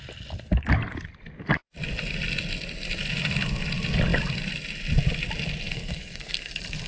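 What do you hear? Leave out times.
Underwater sound picked up through an action camera's waterproof housing while freediving: a steady low rumble and gurgle of moving water with scattered small knocks.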